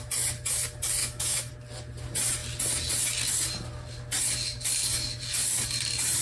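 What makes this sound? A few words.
spray can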